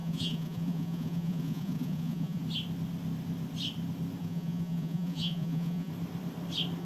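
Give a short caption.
House sparrow chirping.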